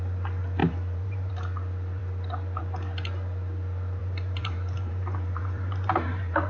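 Computer mouse and keyboard clicks, scattered and light, with a quick run of four or five louder clicks about five and a half seconds in, over a steady low hum.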